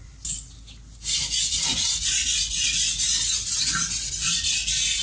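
Steel knife blade stroked back and forth on a wetted 1000-grit Naniwa Chosera whetstone: a steady, rhythmic rasping that starts about a second in. This is the 1000-grit stage of sharpening at a 15-degree angle, working the edge until a burr forms.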